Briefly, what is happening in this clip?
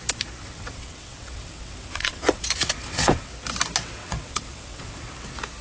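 Scattered sharp plastic clicks and light taps from handling an ink pad and a hinged stamping tool's clear acrylic door, as an ink pad is tapped onto a clear stamp. The clicks come in three bunches.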